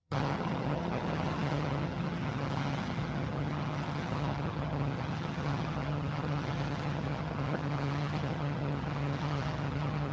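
About a second of silence, then steady outdoor background noise: wind on the microphone over a low, steady hum.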